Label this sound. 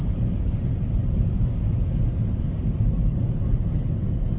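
freight train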